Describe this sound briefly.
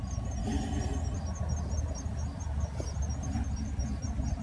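Crickets chirping: a steady, high, rapidly pulsed trill, over a low rumble with a few soft knocks on the microphone.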